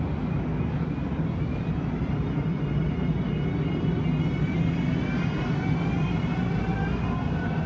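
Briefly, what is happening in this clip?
Kinki Sharyo electric light-rail trains running past on street track: a steady rumble of wheels on rail with a low hum.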